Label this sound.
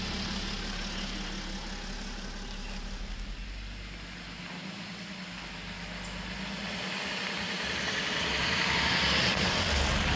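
SUV engine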